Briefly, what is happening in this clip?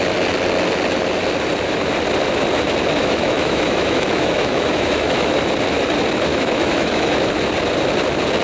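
Engine and propeller of an amphibious Cygnet ultralight trike running steadily in cruise flight.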